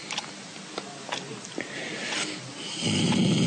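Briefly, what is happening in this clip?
A person snoring.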